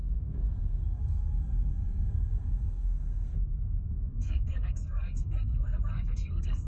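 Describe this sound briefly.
Steady low rumble of a car's engine and tyres inside the cabin while it drives over a rough, rutted dirt track.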